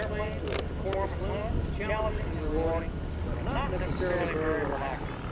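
Unclear voices talking throughout, over a steady low drone from the distant engine of a Van's RV-4 light aircraft flying aerobatics.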